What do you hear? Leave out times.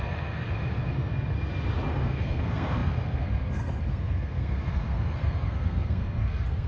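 Airbus A319's CFM56 jet engines at takeoff thrust during the takeoff roll: a deep rumble under a high, steady fan whine. The sound grows steadily louder as the plane nears, and the whine sinks slightly in pitch.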